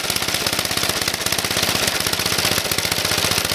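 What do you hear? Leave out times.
Lombardini LAP 490 single-cylinder engine of a BCS 20000 motor mower running, with a rapid, even train of sharp exhaust pops.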